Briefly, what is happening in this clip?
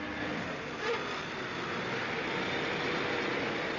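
Vehicle engines and road traffic running steadily.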